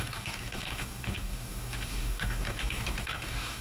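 Typing on a computer keyboard: a quick, irregular run of light keystrokes.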